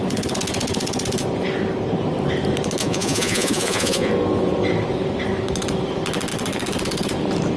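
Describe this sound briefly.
A hammer driving nails into a small wooden board: six runs of rapid, sharp taps with short pauses between them.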